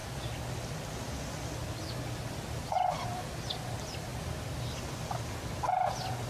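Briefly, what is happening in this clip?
White-naped cranes calling.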